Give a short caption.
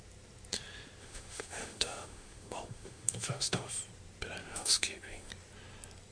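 A man whispering close to the microphone in short, breathy phrases, over a low steady hum.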